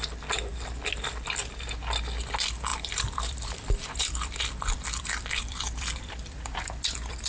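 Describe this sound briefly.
Close-miked sounds of a person chewing food: wet, crackling mouth sounds and small crunches over a steady low hum, with one sharp click late on.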